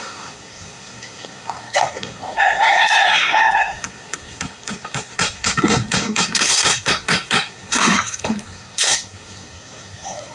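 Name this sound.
shovel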